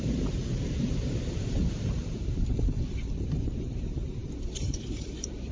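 A steady low rumble, with a few light clicks of shells and coral rubble about four and a half seconds in as a gloved hand picks a small shell out of the beach grit.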